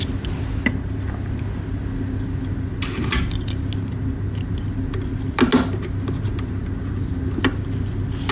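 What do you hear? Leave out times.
Macrame cord being handled and knotted by hand: faint rustling and small taps.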